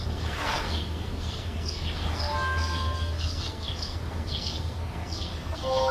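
Outdoor ambience of small birds chirping over and over in short high calls above a steady low rumble. A few faint held tones come in about two and a half seconds in and again near the end.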